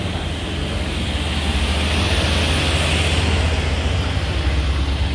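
Cars passing close by, their tyre and engine noise swelling to its loudest in the middle and then fading, over a steady low rumble.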